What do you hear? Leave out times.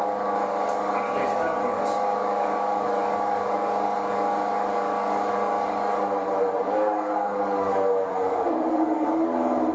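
Old Strömberg 5.5 kW three-phase induction motor run unloaded from a Vacon CX variable frequency drive.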